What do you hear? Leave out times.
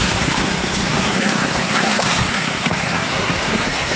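Shallow moving water trickling and splashing, with scattered small clicks and a low steady hum underneath.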